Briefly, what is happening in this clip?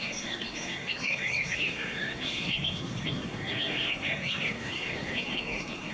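Small songbirds chirping and twittering without a break, many short quick chirps overlapping.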